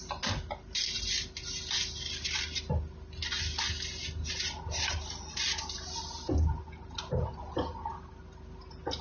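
Eating noises close to the microphone: chewing and lip smacks with irregular sharp crackles and clicks, over a faint steady car-cabin hum.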